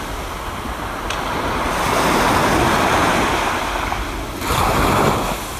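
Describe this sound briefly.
Sea surf washing on a rocky shore.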